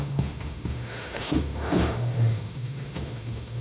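Plastic eraser rubbing out pencil marks on a Hobonichi Weeks planner page: faint rubbing, with two brief louder strokes near the middle.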